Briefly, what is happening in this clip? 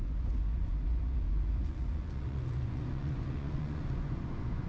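ND Mazda Roadster's four-cylinder engine pulling along a winding road, its note rising in pitch a few times as the car accelerates, heard from the open cockpit with steady tyre and wind noise.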